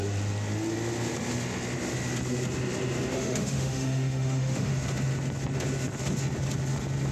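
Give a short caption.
A 1991 Johnson 20 hp two-stroke tiller outboard running at full throttle on a 14-foot aluminum boat, with wind buffeting the microphone.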